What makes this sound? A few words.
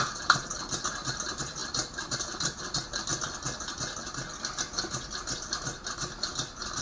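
lantern pump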